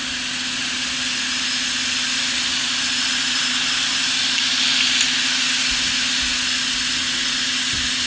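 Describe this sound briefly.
A few handling knocks.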